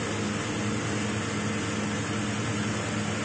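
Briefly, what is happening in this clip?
Nylon POY/FDY pilot spinning machine running: a loud, steady machine drone with a low hum and a high hiss.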